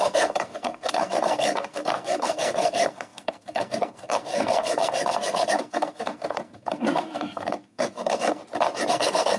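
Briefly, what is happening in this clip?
Small hand hacksaw cutting through a pipe in fast back-and-forth rasping strokes.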